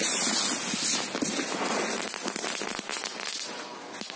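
Burning fuse of a Korsar-4 firecracker hissing and crackling, with a run of short sharp crackles in the middle and no bang: the firecracker is a dud.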